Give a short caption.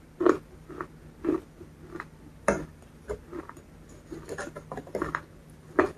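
Close-miked chewing of a crunchy chocolate-coated snack.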